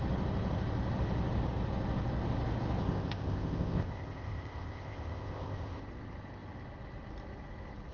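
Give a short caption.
Semi-truck engine and road noise, loud and dense while driving up the highway.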